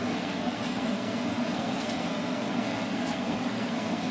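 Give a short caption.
Steady low mechanical hum of a running appliance or fan, with a few faint taps as watermelon chunks are dropped by hand into a stainless-steel mixer jar.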